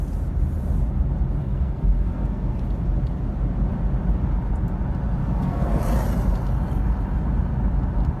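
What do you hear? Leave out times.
Car driving on a snow-covered road, heard from inside the cabin: a steady low rumble of engine and tyres.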